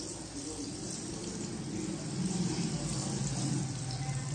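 Oil sizzling steadily as besan-coated fish fries in a pan, a continuous hiss. A low rumble grows louder about halfway through.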